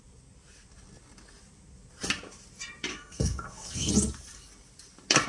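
A bicycle tyre being fitted by hand onto a Light Bicycle WR40 carbon rim. The rubber bead scrapes and snaps against the rim in a few sharp clicks and a short rub, starting about two seconds in.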